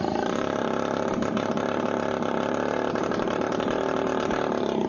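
Straight-piped two-stroke engine of a Honda Dio scooter, spun into life with a cordless drill on the flywheel nut, running loud and steady with the rear wheel turning free off the ground. The sound cuts off suddenly near the end.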